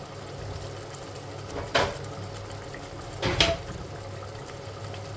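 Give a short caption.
Meat cooking in masala in a steel pot, bubbling steadily as it is fried down to the stage where the ghee separates, over a faint low hum.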